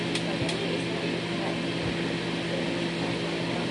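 Steady mechanical hum from a room appliance, with a few light clicks in the first second as plastic spoons are handled.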